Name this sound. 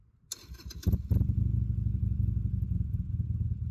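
motorcycle exhaust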